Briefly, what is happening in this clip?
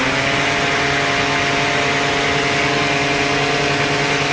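Polini Thor 260 single-cylinder two-stroke paramotor engine turning its propeller on the ground.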